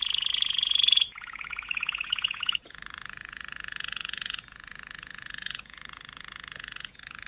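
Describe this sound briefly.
Domestic canary singing in rapid rolling trills.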